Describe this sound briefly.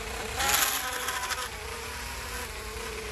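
Eachine ATOMRC Seagull 3.5-inch cinewhoop FPV drone taking off and flying: its brushless motors and propellers make a high buzzing whine that rises and falls with the throttle.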